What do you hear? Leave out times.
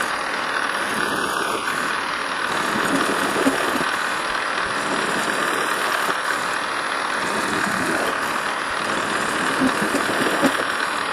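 PM 1127 metal lathe running steadily while the cutting tool turns a conical point on a small metal workpiece, throwing off long stringy chips: a steady whir with scattered faint ticks.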